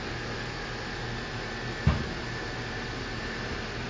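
Steady background hum and hiss of a large shop building, with one short low thump about two seconds in.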